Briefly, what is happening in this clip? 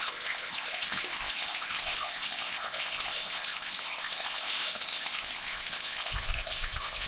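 Steady trickle of running water, with scattered light knocks and rustles as stones are handled and she moves over the slope.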